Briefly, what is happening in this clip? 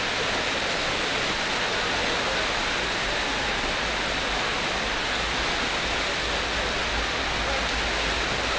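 Steady wash of splashing from many swimmers doing front crawl in a large indoor pool, blended into one even noise.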